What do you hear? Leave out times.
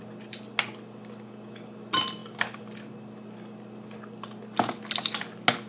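Boiled lobster shell being cracked and snapped apart by hand: a string of sharp, irregular cracks and clicks, over a steady low hum.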